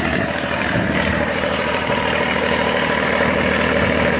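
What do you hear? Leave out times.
An engine running steadily with a low, even hum.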